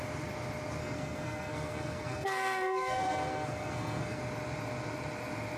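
GEU-40 diesel locomotive running steadily with a low rumble and hum, sounding one short horn blast of several notes together about two seconds in, lasting about half a second.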